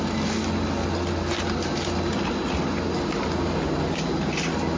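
Scattered light clicks and taps of hard plastic gas-mask parts being handled, over a steady low hum.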